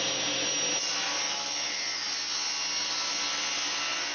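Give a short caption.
Table saw with an 80-tooth Freud Diablo non-ferrous blade cutting dry through quarter-inch-wall square aluminum tube.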